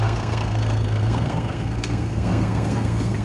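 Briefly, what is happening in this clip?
Diesel engines of a JCB 3DX backhoe loader and a tractor working at a loading site, running steadily.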